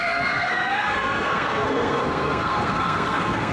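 Several riders on the Expedition Everest roller coaster screaming at once, long wavering screams held for seconds, over the steady rumble of the coaster train on the track.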